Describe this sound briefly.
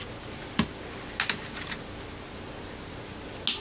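Irregular sharp clicks and taps of small repair tools and the phone's frame being handled against a workbench, about eight in all.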